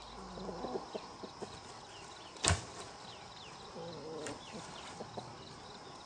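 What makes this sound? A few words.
wood chopping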